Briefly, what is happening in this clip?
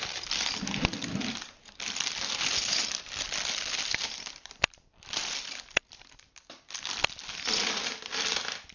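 A plastic parts bag of Lego pieces crinkling as it is handled and emptied, with loose plastic Lego bricks clattering and clicking as they spill onto the table and are sorted through, in irregular bursts.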